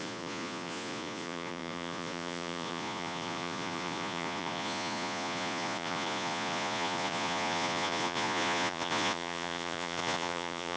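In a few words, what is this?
truck engine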